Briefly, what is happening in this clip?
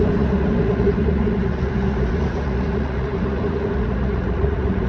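Tour boat's engine running with a steady hum under the rush of water.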